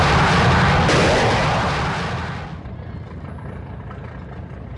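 Fighter jet's engine roar on a very low pass, very loud at first, then dying away after about two and a half seconds into a low rumble.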